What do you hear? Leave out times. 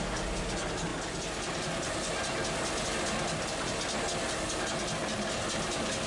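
John Deere 6300 tractor's diesel engine and a John Deere 328 small square baler running together while baling hay: a steady engine drone with the baler's continuous mechanical clatter.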